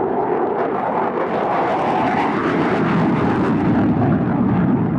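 F-16 fighter jet flying past with its single jet engine in afterburner: loud, steady jet engine noise.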